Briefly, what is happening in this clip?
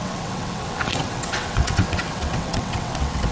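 Typing on a computer keyboard.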